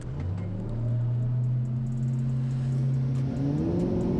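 Boat outboard engine throttling up onto plane. The engine note climbs in two steps, about half a second in and again near the end.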